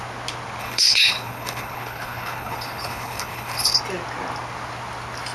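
Training clicker pressed and released: a sharp double click about half a second in, marking the cat's sit as the cue that a treat is coming. A quieter brief rustle follows a few seconds later.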